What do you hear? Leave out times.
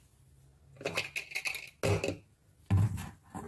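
Small hard plastic toy-kitchen pieces (pots, lids and play food) being handled and set onto a plastic toy stove: irregular clicks, taps and short scrapes of plastic on plastic, with short pauses between them.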